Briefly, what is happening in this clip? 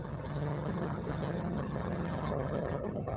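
A load of large armour-stone rocks slides off the raised tipper body of an articulated dump truck and crashes into the sea beside a barge.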